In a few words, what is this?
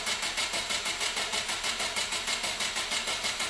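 car engine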